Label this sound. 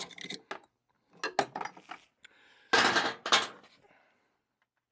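bearing parts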